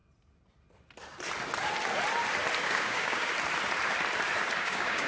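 An audience breaks into applause about a second in, then claps steadily and loudly.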